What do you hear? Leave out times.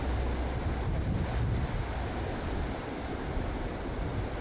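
Water pouring over a low concrete weir: a steady, even rushing.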